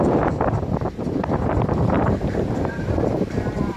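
Strong wind buffeting the microphone, a loud, uneven rumble.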